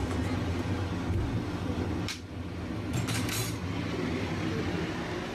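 A steady low rumbling hum, broken by a few sharp knocks about two to three and a half seconds in.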